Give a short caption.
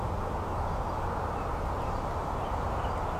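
Steady wind noise, heavy and low, with a few faint short bird chirps now and then.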